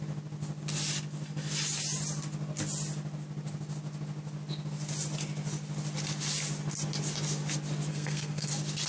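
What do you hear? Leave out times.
A sheet of paper being folded, rubbed and creased by hand on a wooden tabletop, rustling.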